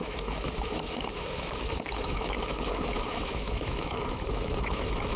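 Mountain bike rolling fast down a dirt forest trail: steady tyre and wind noise rumbling on the microphone, with frequent clicks and rattles as the bike goes over bumps and roots.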